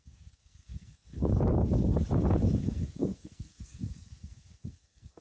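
Wind buffeting the phone's microphone in irregular gusts, a low rumble that is loudest from about one and a half to three and a half seconds in.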